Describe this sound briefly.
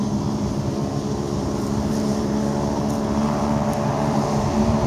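Dodge Charger Daytona's HEMI V8 exhaust.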